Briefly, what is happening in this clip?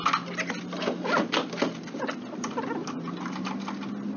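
Scattered light clicks, taps and small metallic knocks of hand tools working on a mini skid steer's metal body.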